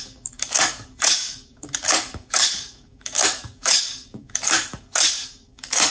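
AR-15-style .350 Legend rifle being hand-cycled: the charging handle is pulled back and let go over and over, the bolt carrier giving a pair of sharp metallic clacks about half a second apart, a pair roughly every 1.3 seconds. Each cycle ejects one cartridge and strips the next from the magazine into the chamber in a feed test.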